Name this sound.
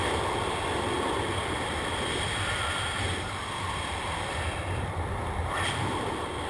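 wind noise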